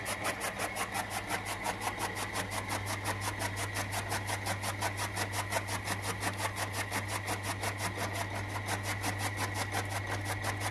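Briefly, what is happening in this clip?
Electric chaff cutter (toka machine) running: its 2.5 hp electric motor hums steadily while the belt-driven flywheel's blades chop green fodder in a rapid, even beat.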